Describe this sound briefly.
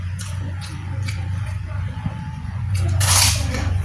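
Close-miked eating by hand: chewing and small wet mouth clicks over a low hum.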